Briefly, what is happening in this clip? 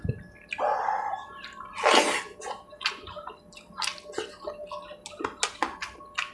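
Close-up wet chewing and mouth-smacking of someone eating curry by hand, with many small sharp clicks throughout.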